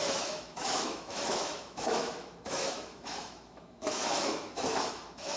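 Plastic cups sliding and scraping across a wooden floor as they are shuffled by hand, about two slides a second, stopping near the end.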